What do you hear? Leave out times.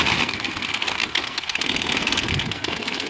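A flock of domestic flying pigeons fluttering and clattering their wings, with low cooing among them. The birds are scattering as a handler reaches in to catch them in their wire-mesh loft.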